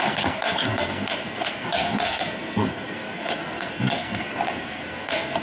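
Hooves of heavy draft horses knocking and scraping on cobblestones as a stallion rears up and mounts a mare: a quick run of sharp knocks over the first couple of seconds, then scattered single knocks.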